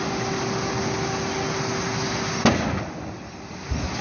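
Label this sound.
gas tank explosion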